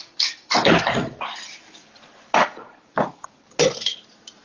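Hand pepper mill grinding black pepper in short rasps, followed by three sharp clatters of kitchen utensils against a cooking pot.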